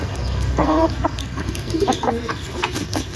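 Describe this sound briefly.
Hens and a rooster pecking corn kernels from a bare hand: many quick sharp pecking clicks, with soft clucks and short high calls.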